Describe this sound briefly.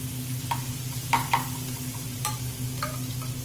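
Grated onion sizzling steadily in hot mustard oil in a frying pan.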